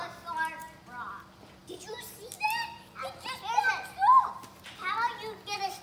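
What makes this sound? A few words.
children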